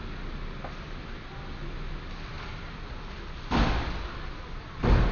Datong Rd., Douliu City - Traffic and construction sound
In front of the convenience store, Traffic sound, Opposite construction beating sound